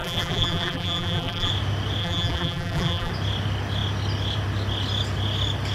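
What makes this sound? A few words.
cricket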